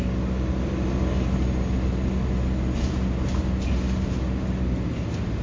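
Interior noise of an ADL Enviro 400H hybrid double-decker bus under way: a steady low drone from the drivetrain over road noise, with a few faint rattles.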